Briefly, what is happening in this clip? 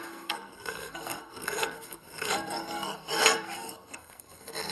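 Hand file scraping in short, irregular back-and-forth strokes on the inside edge of a thick-walled steel pipe end, taking off the burr left by machining the bore.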